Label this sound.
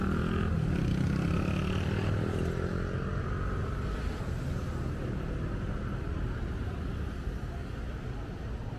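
traffic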